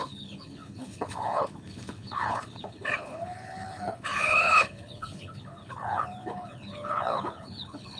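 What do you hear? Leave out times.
Local free-range chickens clucking, with chicks peeping in short high falling chirps.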